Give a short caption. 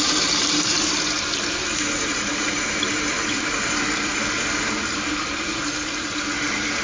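Toilet tank refilling through a new Korky anti-siphon fill valve after a flush: a steady hiss of water running into the tank, with a faint steady hum.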